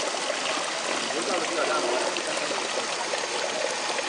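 Water running steadily from the spout of a nasone, a cast-iron Roman street drinking fountain, and falling onto the drain grate at its base.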